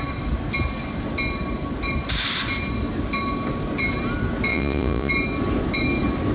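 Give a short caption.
Rock Island GP7R diesel locomotive passing slowly with a coach, its engine rumbling and its wheels squealing on the curve.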